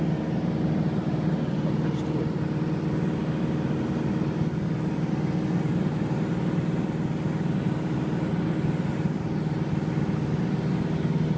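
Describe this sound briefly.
Light aircraft's piston engine and propeller droning steadily in cruise, heard from inside the cabin, with an even pitch throughout.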